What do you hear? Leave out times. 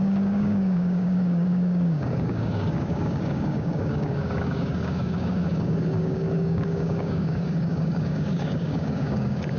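BMW G310R's single-cylinder engine running under way, its pitch climbing and dropping in steps several times as the rider works the throttle and shifts gears.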